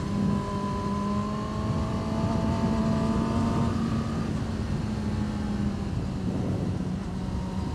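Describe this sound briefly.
Motorcycle engine ticking over at a stop.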